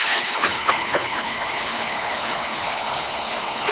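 Small handheld hair dryer blowing, a steady rushing whoosh, with a few light clicks about a second in. It gets noticeably louder near the end.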